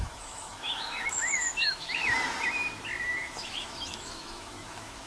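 A bird singing faintly in the background: a quick run of short chirping notes that slide up and down, lasting about two seconds, then only faint room noise.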